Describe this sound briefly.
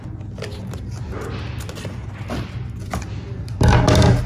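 Scattered small clicks and rustles of handling, broken by four loud thumps.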